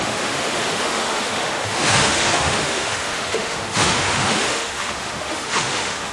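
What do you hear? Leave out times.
Pool water splashing and sloshing as a killer whale swims fast along the wall and churns a wake.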